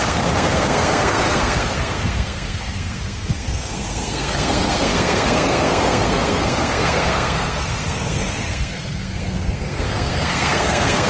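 Small waves breaking and washing up a fine pebble beach, the surf swelling and fading three times, about every five seconds.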